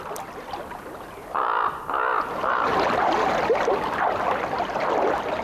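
A corvid cawing: three loud, harsh caws in quick succession about one and a half seconds in, followed by softer, scattered calls.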